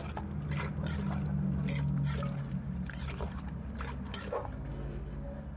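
Metal ladle stirring and scooping a juicy spicy salad in a large mortar: repeated clinks and scrapes of the spoon against the bowl with wet squelching of the mixture, the sharpest knock about four and a half seconds in.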